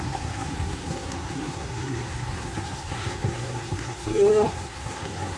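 Carrots, peas and potatoes cooking in hot oil in a kadhai, giving a steady soft sizzle with faint ticks.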